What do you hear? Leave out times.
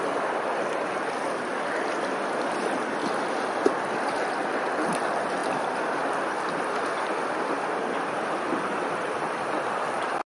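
Steady rushing and lapping of open water.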